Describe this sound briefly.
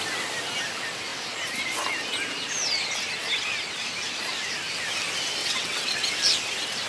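A huge flock of common starlings calling all at once: a dense mass of chattering, clicks and short whistles that grows steadily louder.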